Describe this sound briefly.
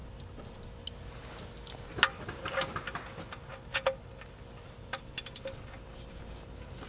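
Socket wrench with an extension clinking and clicking on metal as the oil drain plug is threaded back in and tightened. Scattered sharp clicks.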